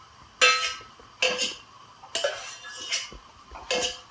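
A metal utensil knocking against a metal pot several times, about a second apart, each knock ringing briefly, as mashed dal is spooned from one pot into another.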